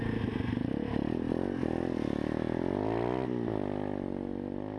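Single-cylinder 125cc pit bike engine accelerating under the rider, its pitch climbing, dropping sharply at a gear change about three and a half seconds in, then climbing again. It grows fainter near the end.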